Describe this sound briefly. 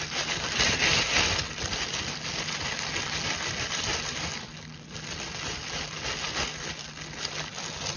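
Thin plastic food-prep gloves crinkling as gloved hands handle soft mugwort rice-cake dough and flour.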